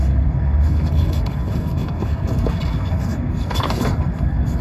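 Handling noise from a Tesla Model 3 sun visor being worked loose from the headliner: a few light clicks, then a short cluster of clicks and rattle about four seconds in, over a steady low rumble.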